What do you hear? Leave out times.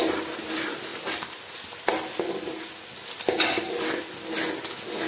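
Slotted metal spoon stirring chopped tomatoes into onion paste frying in oil and ghee in a metal pot, scraping and clinking against the pot, with the fry sizzling underneath.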